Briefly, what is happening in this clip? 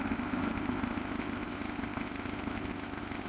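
Zetor 7340 Turbo tractor's turbocharged four-cylinder diesel engine running steadily.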